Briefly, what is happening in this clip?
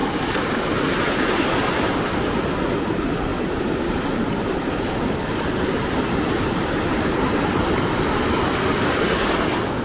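Atlantic Ocean surf breaking and washing up the beach in a steady rush.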